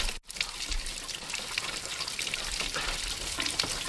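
Water running and splashing steadily, with a brief complete dropout about half a second in.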